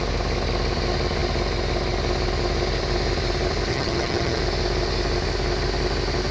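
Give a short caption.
1979 Mercedes-Benz 450SL's 4.5-litre V8 idling steadily.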